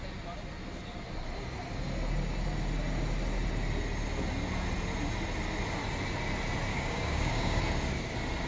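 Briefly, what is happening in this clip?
City bus engine running with street noise and people's voices over it.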